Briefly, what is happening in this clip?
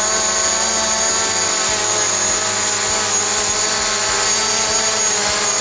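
DJI Mavic Pro quadcopter hovering, its four motors and propellers giving a steady buzzing drone with slightly wavering pitch and a high whine on top.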